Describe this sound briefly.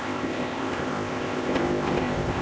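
Electric RC plane's brushless outrunner motor and propeller running in flight, a steady whine of many pitches, with wind rushing over the onboard camera's microphone.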